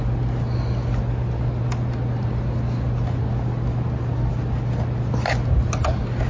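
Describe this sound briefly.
A few sharp clicks from pliers squeezing and seating a plastic power-cord strain-relief bushing into the sheet-metal housing of a fireplace blower, over a steady low hum.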